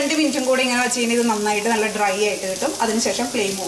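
A woman's voice talking throughout, over light sizzling from chickpeas frying in a pan.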